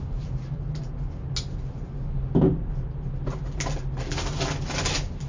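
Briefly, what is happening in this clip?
Handling noises from a trading-card hobby box.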